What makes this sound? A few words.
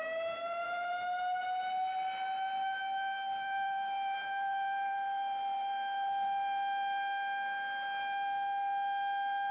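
siren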